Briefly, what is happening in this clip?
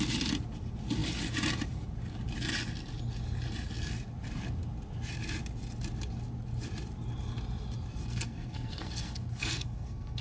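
Gold diamond tennis necklaces being handled: irregular small clicks and rustles as the chain links shift and fingers rub over them and the cloth.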